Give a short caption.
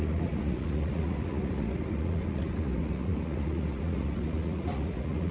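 Steady low drone of an idling vehicle engine, with faint outdoor crowd noise and a few small clicks.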